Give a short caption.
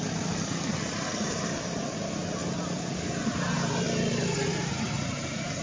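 Steady outdoor background of passing motor vehicles, with indistinct voices now and then.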